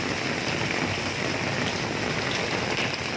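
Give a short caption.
Heavy rain pouring steadily, splashing into pooled water and drumming on an umbrella held overhead.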